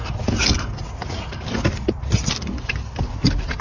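Small clicks, taps and scraping of a plastic wiring-harness connector and its cables being worked through a gap behind the dashboard trim, with a sharper knock near the end.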